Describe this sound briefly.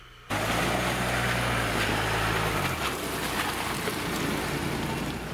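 Jeep Wrangler JK engines running and water and mud splashing as the Jeeps drive through a muddy pond, with the engine pitch rising and falling. The sound changes abruptly several times.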